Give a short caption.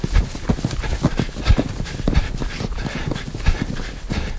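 Clopping footfalls on a hard paved road.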